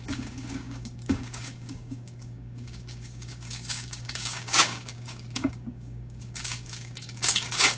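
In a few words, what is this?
card pack wrapper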